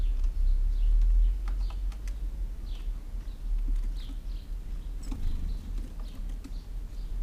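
Small songbirds, such as tits and sparrows, giving many short high chirps, mixed with scattered light clicks and taps. A low rumble runs underneath.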